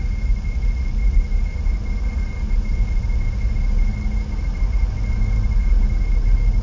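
Loud, steady low rumble and hiss from the nest camera's live audio feed, with a constant high-pitched whine running through it.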